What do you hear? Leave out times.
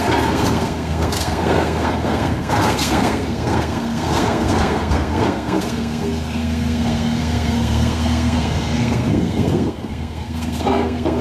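CASE crawler excavator's diesel engine running steadily as its bucket digs and pries at broken rock.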